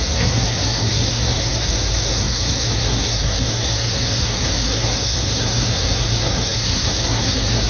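Steady road and engine noise heard from inside a moving car: a constant low hum under an even hiss, with a brief tap near the end.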